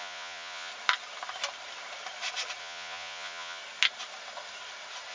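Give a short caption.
Kitchen utensils knocking and scraping against a glass mixing bowl as chocolate cake batter is mixed by hand.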